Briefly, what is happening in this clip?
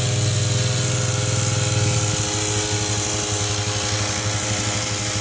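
Quad bike engine and the towed spray bowser's pump running steadily.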